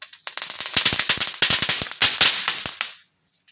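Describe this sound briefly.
Homemade crackling-star (dragon egg) composition going off.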